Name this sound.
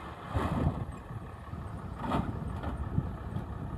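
tractor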